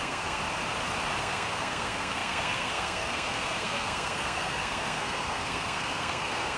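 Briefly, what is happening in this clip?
Tule River in flash flood, its floodwater rushing in a steady, even noise.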